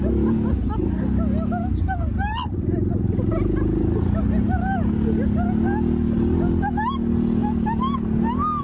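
ATV engine running as the quad drives across rough grass, its pitch rising and falling with the throttle, with wind rumble on the microphone.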